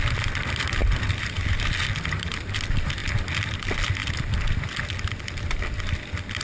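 Skis sliding and scraping over packed snow at slow speed, with a few knocks, the sharpest near the end.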